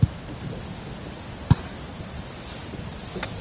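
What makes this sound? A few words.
knock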